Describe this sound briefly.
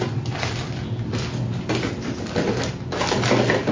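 Packs, bottles and containers being moved about on the shelves of an open refrigerator: repeated knocks, clatter and plastic crinkling, in busy spells, over a steady low hum.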